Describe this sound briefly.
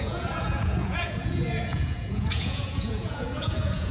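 A basketball dribbled on a hardwood gym floor in repeated bounces during play, with players' voices calling out. The sound echoes in a large gym.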